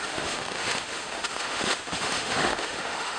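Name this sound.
boiling jam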